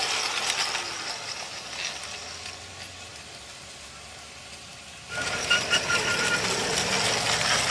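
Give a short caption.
G-scale cog-railway model train running on its rack-and-pinion track, a fast mechanical rattle and clatter. It grows louder as the train comes close and fades away.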